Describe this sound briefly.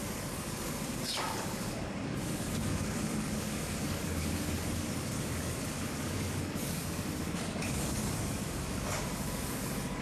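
Industrial mattress quilting machine running: a steady mechanical hum with a hiss over it, and a few short knocks.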